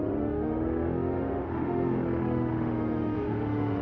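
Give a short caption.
Royal Enfield Interceptor 650's parallel-twin engine running through an aftermarket Red Rooster slip-on exhaust.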